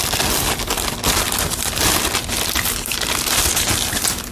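Clear plastic packaging crinkling as a boxed foiling die set in its plastic sleeve is handled, a run of soft, irregular crackles.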